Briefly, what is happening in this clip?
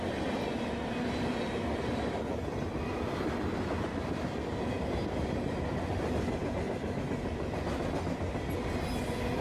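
Freight train of covered hopper and tank cars rolling past at close range: a steady rumble of steel wheels on rail, with repeated clacks from the wheels.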